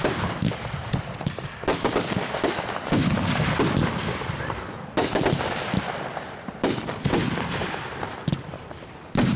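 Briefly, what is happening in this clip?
Consumer aerial fireworks going off in quick succession.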